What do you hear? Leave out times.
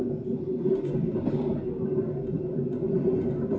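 Taiwan Railways EMU700 electric commuter train running, heard from inside the passenger car: a steady rumble with a constant hum and a few scattered clicks from the wheels and track.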